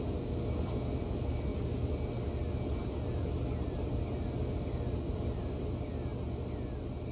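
Steady low rumble with faint short falling chirps repeating about twice a second, starting to fade near the end.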